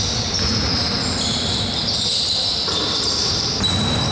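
Sounds of basketball play on a gym floor: the ball bouncing, players' footsteps, and sneakers squeaking in high-pitched streaks that come and go every second or so.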